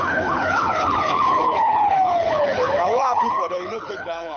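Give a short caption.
A vehicle siren on a rapid warbling yelp.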